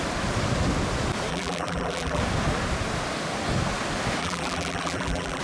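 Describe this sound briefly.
Rough sea surf breaking and washing in, a continuous rushing wash, with strong wind buffeting the microphone.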